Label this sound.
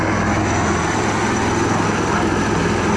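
engine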